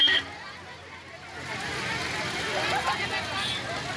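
Slow, congested street traffic of motorbikes, scooters, auto-rickshaws and a bus running, with a crowd talking. A short horn beep sounds right at the start.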